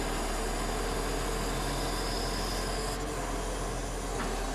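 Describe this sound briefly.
Timber truck's engine running steadily while its loading crane handles logs, with wood knocking and scraping against wood.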